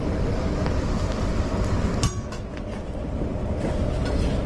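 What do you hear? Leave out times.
Metal spatulas scraping and clacking on a hot teppanyaki griddle as eggs and vegetables are chopped and turned, over a steady rushing noise.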